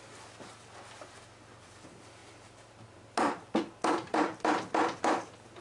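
Seven sharp knocks in quick succession, about three a second, starting a little past halfway: blows struck on a cloth-covered statue's head to break hardened filler paste loose from the seam gap.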